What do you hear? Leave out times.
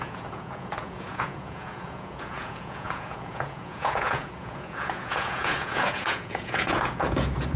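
A traveler's notebook and its paper insert handled on a wooden desk: scattered taps and knocks as it is set down, with paper rustling as the pages are turned.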